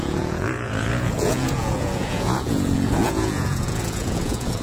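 Motocross dirt bike engines revving up and down, their pitch rising and falling again and again over a steady low rumble.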